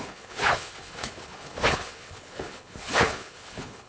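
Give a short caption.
Foley of trouser fabric swishing.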